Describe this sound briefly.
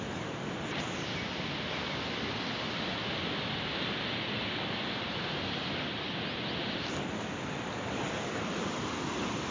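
Muddy floodwater rushing steadily through a canal in spate, churning and foaming as it pours between bridge piers.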